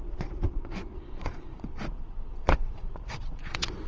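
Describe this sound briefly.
Scattered light knocks, taps and scrapes from handling and marking a piece of laminate flooring.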